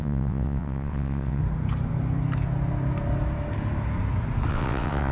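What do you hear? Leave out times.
Road traffic passing on the road over the bridge: a steady low rumble of cars, swelling as vehicles go by in the later part.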